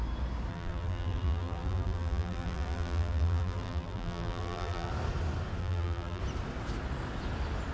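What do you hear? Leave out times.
Steady road traffic noise from passing cars and engines, a continuous low rumble.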